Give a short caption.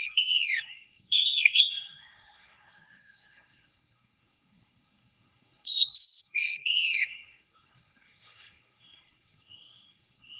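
Oriental magpie-robin singing.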